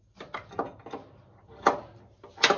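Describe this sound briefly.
Hand tools working a car's engine mount bolt: irregular metallic clicks and knocks from a socket and ratchet.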